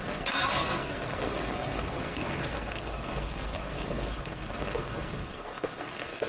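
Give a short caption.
Diced zucchini and swordfish sizzling in a frying pan as they are stirred with a wooden spatula.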